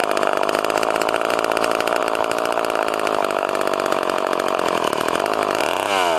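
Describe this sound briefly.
Rebuilt Poulan 306 two-stroke chainsaw engine starting: a few brief bursts.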